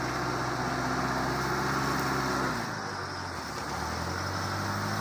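Small pickup truck's engine running under load while the truck, stuck on a slippery slope, fails to climb. The pitch drops a little about halfway through, then holds steady.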